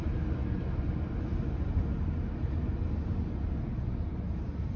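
Steady low rumble of a car driving, heard from inside the cabin: engine and tyre noise.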